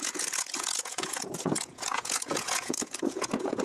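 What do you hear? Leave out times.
Black plastic parts and small hand tools being handled on a workbench: an irregular run of clicks, taps and scraping.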